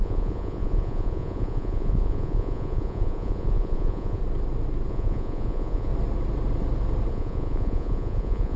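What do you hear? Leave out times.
Car driving at a steady speed on a paved road, heard from inside the cabin: a steady low rumble of engine and tyre noise.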